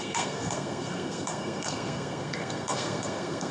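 A handful of irregular sharp clicks of computer input, the loudest about half a second in, over a faint steady hiss.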